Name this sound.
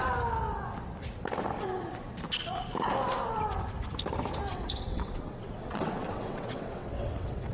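tennis rally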